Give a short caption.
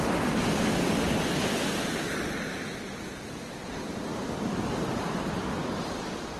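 Small waves breaking and washing up a sandy beach.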